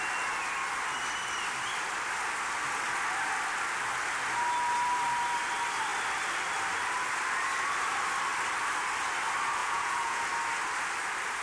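A large audience applauding steadily, with a few whistles heard above the clapping.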